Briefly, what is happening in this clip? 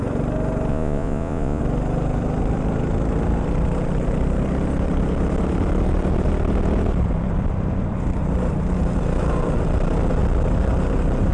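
Honda 390 single-cylinder four-stroke kart engine at racing revs, heard onboard. Its pitch drops several times as the driver lifts for corners and climbs again under acceleration on each exit.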